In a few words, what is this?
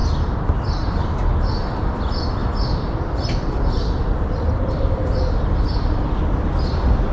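bird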